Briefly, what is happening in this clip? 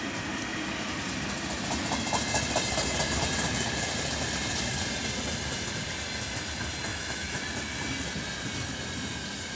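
Freight train of open-top gondola wagons rolling past at speed behind a 3ES5K 'Ermak' electric locomotive: a steady rumble of steel wheels on rail with clickety-clack as the bogies cross the rail joints, coming in quick runs of clicks that swell and fade as groups of wagons go by.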